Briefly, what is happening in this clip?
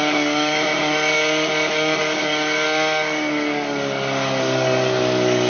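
Portable fire pump's engine running hard, pumping water through the attack hoses to the nozzles.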